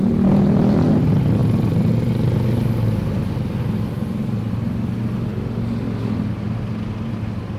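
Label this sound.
motorcycle engine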